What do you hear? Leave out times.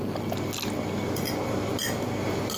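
A person chewing a mouthful of spaghetti, with a fork now and then clicking and scraping against the plate in short sharp ticks.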